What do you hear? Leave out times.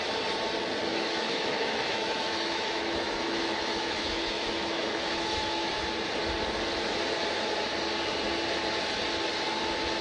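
Jet airliner's engines running steadily: a constant loud rushing hiss with a steady hum and a faint high whine that sinks slightly in pitch.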